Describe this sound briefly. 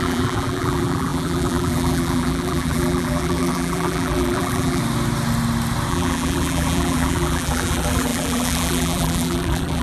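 2003 Great Dane 52-inch stand-on mower (GDSS23KAE) running at full throttle with its blades cutting tall grass, the engine held steady under load.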